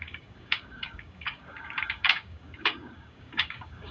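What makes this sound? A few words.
metal parts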